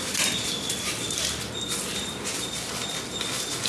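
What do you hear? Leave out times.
Plastic milk pouch crinkling and rustling as chunks of frozen milk are squeezed out into a stainless-steel mixer jar.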